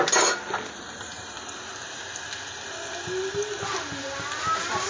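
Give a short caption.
A steel spoon stirring and clinking against steel cooking pots on a gas stove.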